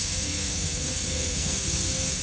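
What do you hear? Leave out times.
Gravity-feed airbrush spraying paint in a steady hiss, held close to the paper for fine detail work, with a faint steady hum underneath.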